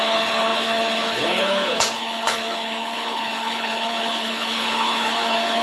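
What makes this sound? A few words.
blender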